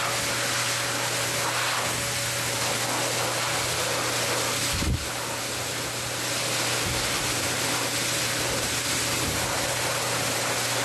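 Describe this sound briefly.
Pet grooming hose dryer blowing steadily onto a dog's coat: a loud rush of air over a constant motor hum.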